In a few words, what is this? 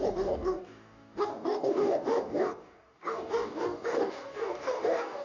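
dog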